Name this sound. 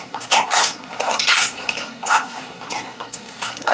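plastic packaging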